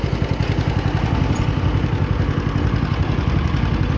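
John Deere 50's two-cylinder engine running steadily while pulling a hay rake, with a rapid, even popping beat.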